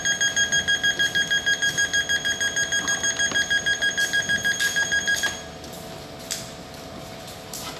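Electrosurgical unit sounding a rapid beeping alarm, a high tone pulsing about six times a second, which cuts off about five and a half seconds in, leaving a few faint clicks.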